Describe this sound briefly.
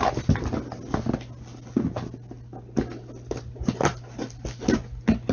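Cardboard shipping box being opened by hand: flaps pulled and scraped, cardboard rustling, with many irregular knocks and thumps as the box is handled.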